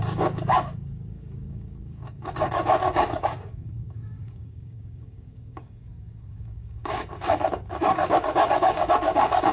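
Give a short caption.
Hacksaw blade sawing into the bead of a used motorcycle tyre, through rubber to the steel bead wire inside, in rapid back-and-forth rasping strokes.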